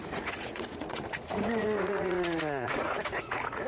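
Crusted snow and ice being pushed off a car with a snow brush, crunching and cracking in many quick clicks. About one and a half seconds in, a person gives one long, falling 'ooh'.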